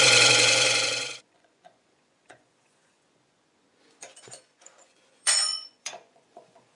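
Electric disc sander running with a steady hum, then switched off and winding down to a stop about a second in. Small metal clicks and taps follow as a hex key works on a spindle, with one loud ringing metal clink in the middle.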